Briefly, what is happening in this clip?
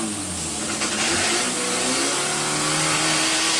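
MGB B-series four-cylinder engine with a crossflow head, running on an engine dyno. It is blipped up and down several times.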